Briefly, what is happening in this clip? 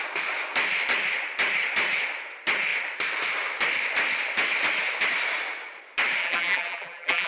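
Semi-automatic pistol fired rapidly in quick pairs and short strings, each shot sharp with a short echo.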